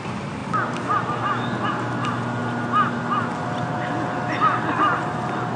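Birds calling, a run of short, repeated chirps, over a low steady hum.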